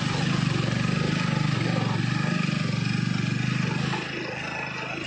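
Motorcycle engine running steadily with an even low pulse, dropping to a quieter level about three and a half seconds in.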